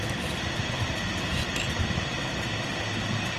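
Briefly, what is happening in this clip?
A small file rubbed in light, regular strokes along the edge of the steel bobbin-thread cutter plate of a Juki buttonhole machine, sharpening it because the cutter is not cutting the bobbin thread cleanly. Underneath is a steady background rumble.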